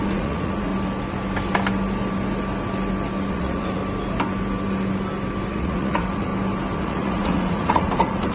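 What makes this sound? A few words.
brake pads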